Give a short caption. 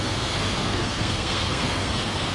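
Steady outdoor background noise, with faint bird calls now and then.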